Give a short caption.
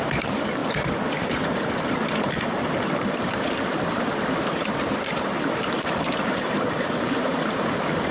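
A river flowing steadily, with scattered sharp clicks and knocks of close handling throughout.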